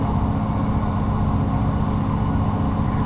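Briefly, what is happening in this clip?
Steady running noise inside the passenger saloon of a Class 158 diesel multiple unit under way: a constant low drone from the underfloor diesel engine mixed with the rumble of the running gear, with no sharp knocks.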